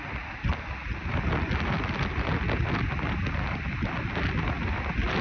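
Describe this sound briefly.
Wind buffeting the microphone: a steady rushing rumble with crackle.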